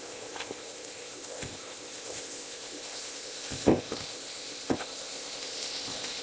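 A steady hiss of water, with a few short knocks, the loudest about three and a half seconds in.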